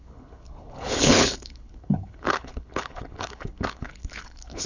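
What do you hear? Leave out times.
Close-miked eating of spicy jjolmyeon (chewy Korean cold noodles) with bean sprouts: wet, crunchy chewing with many irregular crackly bites.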